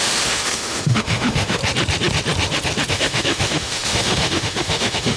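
Saw blade of a SOG PowerLock S60 multitool cutting through a green tree branch, rasping in quick, even back-and-forth strokes.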